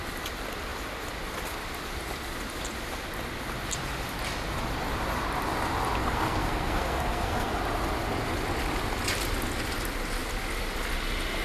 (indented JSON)
{
  "title": "Ascolto il tuo cuore, città. I listen to your heart, city. Several chapters **SCROLL DOWN FOR ALL RECORDINGS** - Evening return home with break in the time of COVID19 Soundwalk",
  "date": "2020-06-18 23:03:00",
  "description": "\"Evening return home with break in the time of COVID19\" Soundwalk\nChapter CIX of Ascolto il tuo cuore, città. I listen to your heart, city\nThursday, June 18th 2020. Back San Salvario district, through Porta Susa and Porta Nuova railway station one one hundred days after (but day forty-six of Phase II and day thirty-three of Phase IIB and day twenty-seven of Phase IIC and day 4st of Phase III) of emergency disposition due to the epidemic of COVID19.\nStart at 11:03 p.m. end at 11:58 p.m. duration of recording 55’37”\nAs binaural recording is suggested headphones listening.\nBoth paths are associated with synchronized GPS track recorded in the (kmz, kml, gpx) files downloadable here:\nGo to similar path n.47 “\"Morning AR with break in the time of COVID19\" Soundwalk",
  "latitude": "45.06",
  "longitude": "7.68",
  "altitude": "249",
  "timezone": "Europe/Rome"
}